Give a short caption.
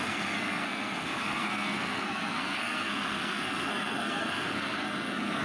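Large turbine-powered RC scale model helicopter, a Witte Hughes 500 with a PHT-3 turbine, hovering low: the turbine and rotors run as a steady, even rush of noise.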